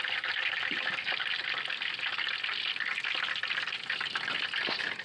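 Battered walleye fillets frying in hot grease in a pan: a steady, dense crackling sizzle.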